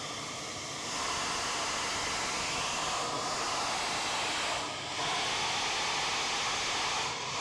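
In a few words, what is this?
gas leak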